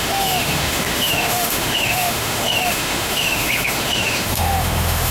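Birds calling over and over in the bush: a short, high chirp about every three-quarters of a second, each followed by a lower downward note. A low steady hum comes in near the end, along with a few sharp clicks.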